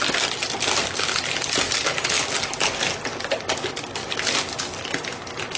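Clear plastic wrap crinkling and crackling in a quick, continuous run of small clicks as a plastic-wrapped box is pulled up out of a paper gift bag.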